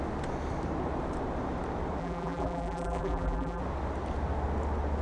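Steady low outdoor rumble, with a few faint footsteps on the trestle's wooden ties.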